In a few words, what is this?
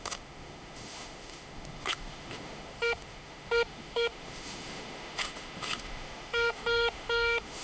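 metal detector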